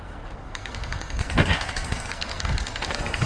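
Gel blaster firing full-auto, a fast mechanical rattle of shots starting about half a second in, with a few heavier thumps among them.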